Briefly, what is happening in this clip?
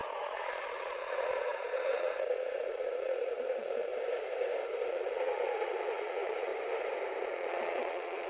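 Many talking meerkat toys repeating one another all at once through their small speakers, making a loud, steady, garbled hiss with no clear words.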